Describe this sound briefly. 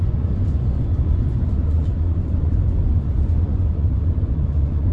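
CTA Blue Line rapid transit car running at speed, heard from inside the car: a steady low rumble of the train on the rails.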